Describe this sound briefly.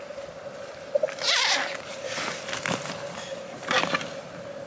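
Handling noise from a spotting scope on a tripod being adjusted.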